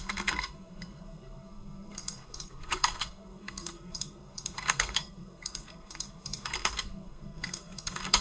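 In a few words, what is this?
computer keyboard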